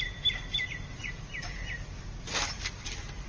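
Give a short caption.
A bird calling.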